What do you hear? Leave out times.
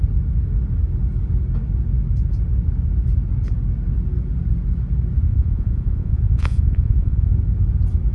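Steady low rumble inside a container ship's wheelhouse with the ship under way.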